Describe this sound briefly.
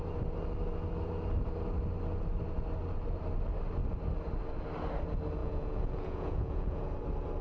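Steady wind rush and road noise from a Honda Gold Wing motorcycle cruising at road speed, with its engine humming underneath.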